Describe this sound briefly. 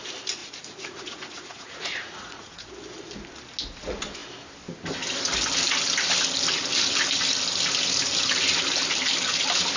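Soapy hands rubbing and scrubbing together over a stainless steel kitchen sink, with small wet squelches and splashes.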